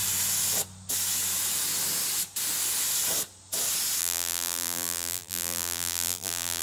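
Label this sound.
spray gun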